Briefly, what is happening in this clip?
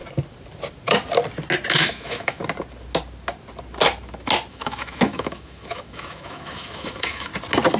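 Clear plastic packaging being handled and cut open with scissors, giving irregular sharp clicks and crinkles.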